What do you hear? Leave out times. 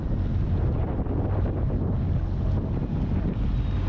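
Motor boat running at speed: a steady low engine drone under heavy wind buffeting on the microphone and the rush of water along the hull.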